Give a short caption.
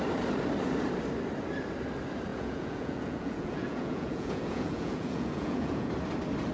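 New York City subway express train running through the station without stopping: a steady rumble of steel wheels on rail with rail-joint clatter.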